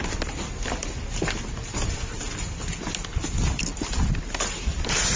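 Footsteps of people walking along a wet concrete lane: faint, irregular taps and scuffs of shoes. A short rise of hiss comes near the end.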